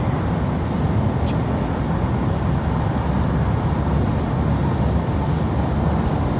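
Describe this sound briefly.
Crickets chirping in the night.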